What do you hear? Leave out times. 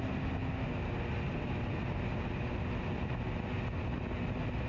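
BMW R 1250 GS Adventure Rally's boxer-twin engine running under a ride.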